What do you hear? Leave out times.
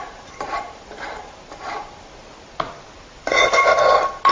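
A wooden spoon scrapes and knocks inside metal pans, scraping out and spreading melted chocolate, and the metal rings faintly with the strokes.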